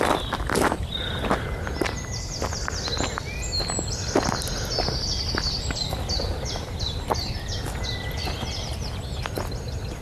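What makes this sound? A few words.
footsteps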